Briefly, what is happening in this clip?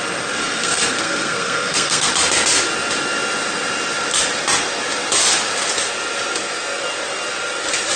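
Hair dryer blowing steadily with a faint whine.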